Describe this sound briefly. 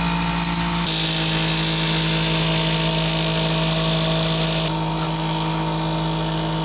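A steady, buzzing motor-like hum over a faint high sizzle of bacon frying in a cast-iron skillet.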